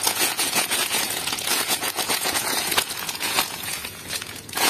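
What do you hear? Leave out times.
Thin clear plastic wrap crinkling and crackling almost without a break as gloved hands squeeze and peel it off a squishy toy, with a few short pauses.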